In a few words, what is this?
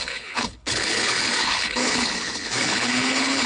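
blender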